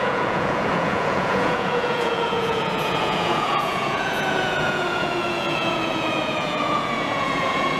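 Madrid Metro train moving along the platform: a steady rumble of the wheels on the rails under an electric whine in several tones that slowly falls in pitch.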